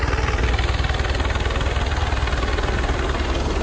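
Helicopter flying low overhead, its rotor giving a fast, steady beat, mixed with surf and wind noise.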